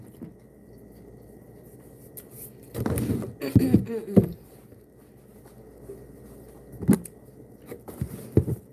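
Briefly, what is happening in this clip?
Irregular handling noises of a lunch container and its packaging: scrapes, crinkling rustles and light knocks.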